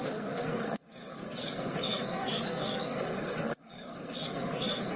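Looped forest ambience: small birds chirping in short high notes over a soft steady hiss, faint. The loop cuts off and fades back in about a second in and again near the end of the fourth second.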